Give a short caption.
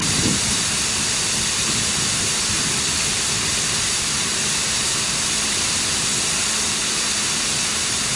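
Steady hiss of air escaping from a large 20.8R38 Firestone tractor inner tube as it slowly deflates, leaking where a patch has let go.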